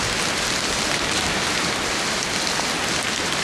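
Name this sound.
rain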